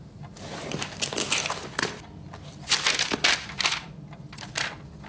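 A sheet of paper rustling and crackling as it is handled, in a series of short rustles that are loudest about two and a half to three and a half seconds in.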